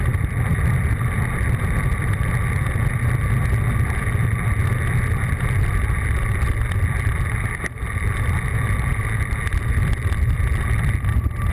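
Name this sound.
wind noise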